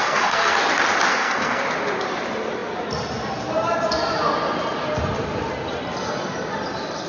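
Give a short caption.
Basketball gym.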